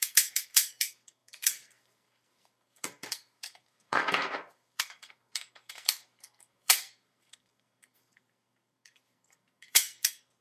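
Toy cap-gun revolver firing a rapid string of sharp cracks, about five a second, for the first second, then scattered cracks and clicks as it is handled, with a short noisy burst about four seconds in, and two or three more cracks near the end.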